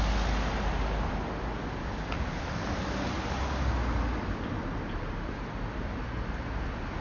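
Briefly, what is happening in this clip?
City street ambience: a steady low rumble of car traffic.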